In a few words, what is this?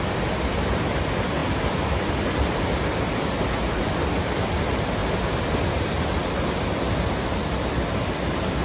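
waterfall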